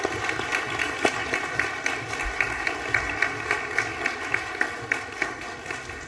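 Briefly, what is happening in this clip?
Audience applauding.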